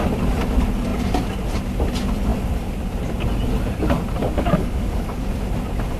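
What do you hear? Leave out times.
Vehicle driving slowly on a gravel road, heard from inside the cab: a steady low rumble of engine and tyres, with frequent small clicks and rattles.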